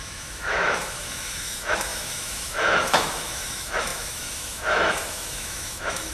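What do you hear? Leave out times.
Leather spraying machine surface-dyeing or pigmenting skins: its spray gun hisses steadily.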